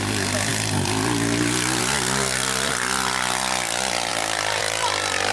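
Dirt bike engine revving under load as it climbs a steep muddy slope, the revs rising and falling.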